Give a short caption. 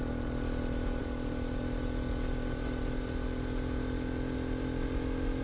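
Moped engine being ridden and accelerating through the gears.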